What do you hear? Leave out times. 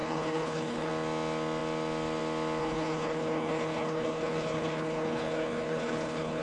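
Open-loop stepper motor driving the CNC mill's Y axis at a steady 10 inches per minute. The axis gives a steady buzzing hum of several pitches at once. This is audible machine vibration from the stepper's torque ripple.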